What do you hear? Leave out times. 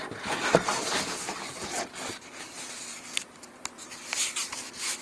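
Handling noise from the recording camera being picked up and moved: irregular rubbing and scraping against the microphone, with several sharp clicks and knocks.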